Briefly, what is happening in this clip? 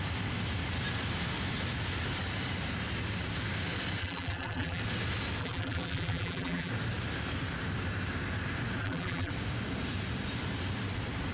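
Double-stack intermodal freight train rolling past close by: a steady rumble of steel wheels on the rails, with faint high wheel squeal at times.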